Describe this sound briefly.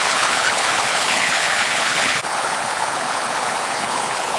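River water rushing and splashing over rocks in a steady rush.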